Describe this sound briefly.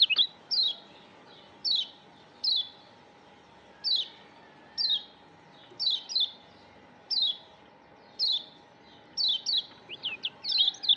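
Lombok yellow white-eye (kecial kuning, a Zosterops white-eye) calling.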